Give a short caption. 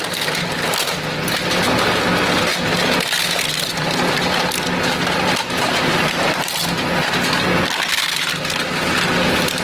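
Twin-shaft shredder's rotating cutter discs crushing plastic toy cars: continuous cracking and splintering of plastic over the machine's steady hum.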